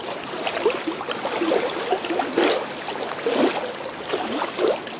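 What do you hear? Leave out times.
Small lake waves lapping against the rocks and stones of the shoreline: a continuous, irregular run of little splashes.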